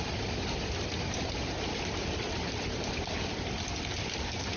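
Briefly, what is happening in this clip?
A hailstorm: a steady rush of falling rain and hail, with scattered sharp knocks of large hailstones striking.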